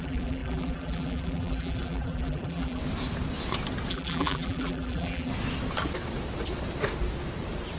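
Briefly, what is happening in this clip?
Scattered small clicks and taps of hands working fishing line, hooks and plastic bottles, about a dozen in all, over a steady low outdoor background with faint bird chirps.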